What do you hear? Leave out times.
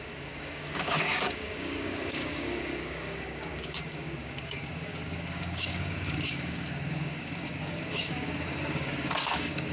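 Enamelled copper winding wire being worked by hand into the slots of a motor stator: scattered light clicks and rustles of wire against the steel core.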